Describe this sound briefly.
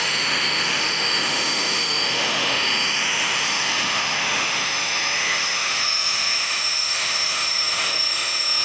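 Twin rear-mounted turbofans of a Cessna Citation business jet running at taxi power, a steady high whine over a rushing noise. The whine's pitch creeps slowly upward.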